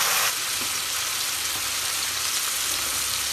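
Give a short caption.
Pork sausages and rashers of back bacon frying in a non-stick frying pan: a steady sizzling hiss of hot fat.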